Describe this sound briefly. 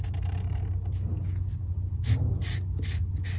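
Sharpie fine-point permanent marker drawing on construction paper in scratchy strokes that come and go, over a steady low hum.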